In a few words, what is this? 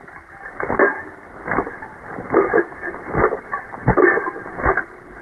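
dog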